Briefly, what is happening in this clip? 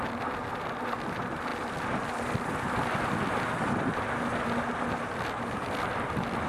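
Steady road noise of a bicycle ride on a city street: tyres rolling over asphalt, wind on the bike-mounted microphone and the murmur of traffic.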